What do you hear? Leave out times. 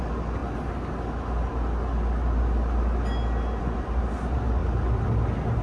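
Tokyu new 5000 series electric train running, heard from inside the driver's cab: a steady low rumble of wheels on rail and running gear, with a few faint clicks along the way.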